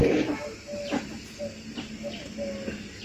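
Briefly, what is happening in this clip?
Stone pestle (nora) striking boiled elephant apple pieces on a stone grinding slab (shil).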